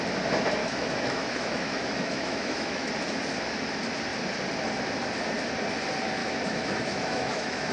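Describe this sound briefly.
London Underground S8 Stock train running at speed, heard from inside the carriage: a steady rumble of wheels on track.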